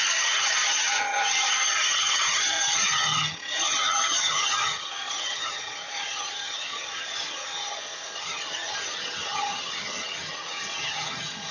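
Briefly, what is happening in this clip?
A parting tool cutting into a small spindle spinning on a wood lathe, shavings hissing off the wood as it is cut down to a set diameter.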